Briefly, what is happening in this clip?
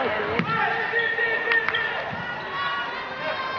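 Basketball game sound in a school gymnasium: crowd chatter and shouting voices over the court.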